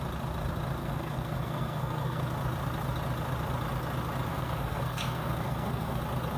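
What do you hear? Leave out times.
Volvo FH500's 13-litre straight-six diesel idling steadily.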